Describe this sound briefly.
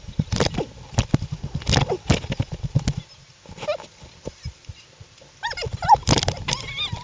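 A helmet-mounted camera being jostled as its wearer runs: a rapid run of low thuds with sharp knocks on the mount.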